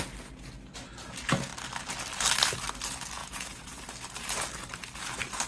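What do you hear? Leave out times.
Plastic packaging crinkling as hands unwrap a phone from air-cushion pillows and a clear plastic bag.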